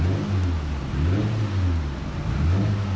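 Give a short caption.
Turbocharged Nissan SR20 2.2-litre stroker with a Garrett GTX3582R Gen II turbo making a dyno pull: it runs unevenly at low revs.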